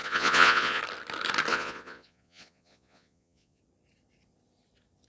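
Clear plastic capsule eggs rustling and clattering against each other as hands stir them in a bowl, stopping about two seconds in. A few faint clicks follow as one capsule is opened, then near silence.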